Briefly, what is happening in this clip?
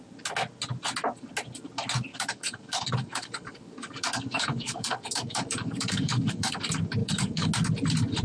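Computer keyboard typing.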